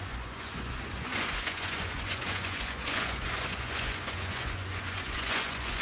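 Oxford 200 tent fabric of an umbrella-type ice-fishing tent rustling and swishing as it is gathered and folded by hand, with several loud swishes. Wind rumbles on the microphone underneath.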